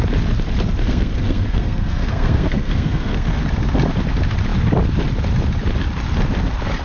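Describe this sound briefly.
Wind buffeting the microphone of a camera carried on a moving cyclocross bike: a steady low rumble with scattered small clicks and rattles.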